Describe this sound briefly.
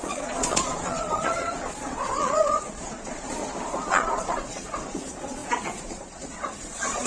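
Domestic hens clucking.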